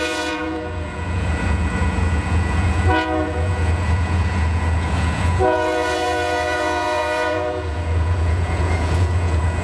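A diesel freight locomotive's air horn sounds for a grade crossing, several tones at once, in a crossing sequence: a blast that ends about half a second in, a short blast a few seconds later, then a long blast of about two seconds. Under it runs the steady low drone of the passing diesel locomotives.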